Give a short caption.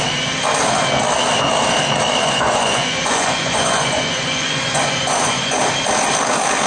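Electric hand mixer running, its beaters whirring through thick cake batter in a bowl.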